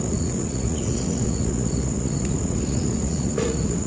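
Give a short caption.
Insects chirping.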